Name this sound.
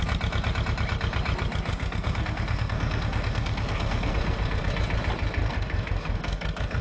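tractor engine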